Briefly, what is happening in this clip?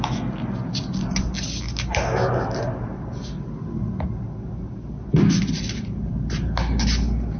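A folded dollar bill crinkling and rustling as fingers crease and pinch it.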